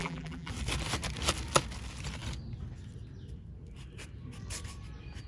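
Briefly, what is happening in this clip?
Knife cutting and trimming a tender jackfruit: irregular sharp clicks and knocks.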